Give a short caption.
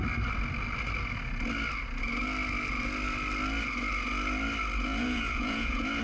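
Dirt bike engine running under riding, its pitch rising and falling as the throttle is opened and closed. A few sharp knocks stand out along the way.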